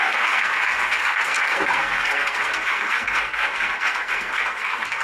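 Theatre audience applauding after a live jazz number, the clapping slowly dying away.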